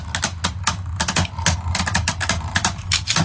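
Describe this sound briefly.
Two Beyblade Burst tops, a Hasbro Quad Drive Vanish Fafnir F7 with an all-plastic, rubberless attack ring and a Takara Tomy Pegasus, spinning together in a plastic stadium and knocking into each other.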